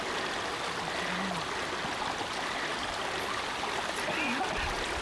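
Shallow mountain stream babbling steadily over stones.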